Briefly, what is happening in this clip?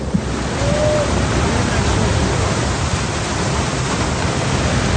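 Steady rush of a foaming flash flood, muddy water surging down a desert wadi and over a canyon drop.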